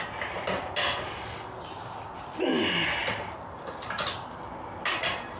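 Steel lug wrench clinking and scraping on a car wheel's lug nuts as they are loosened a quarter turn each, with sharp metal clicks and one longer grating, creaking sound about two and a half seconds in.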